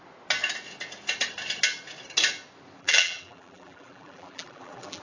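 Metal hand tools clinking and clattering against each other: a quick run of sharp, ringing metallic knocks in the first half, the loudest about two and a half seconds in, then a couple of faint ticks.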